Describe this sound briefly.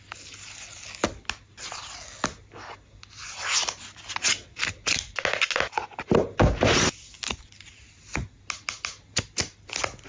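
Paper and plastic packaging handled close to the microphone: a folded paper leaflet and clear plastic wrappers are unfolded, peeled, torn and crinkled by fingers, in quick irregular bursts of crackles and rustles.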